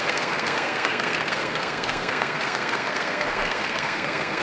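Audience applauding steadily, a continuous patter of many hands clapping.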